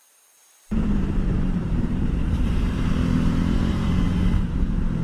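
About a second of faint hiss, then a motorcycle's engine running steadily under way at highway speed, with rushing wind noise over it.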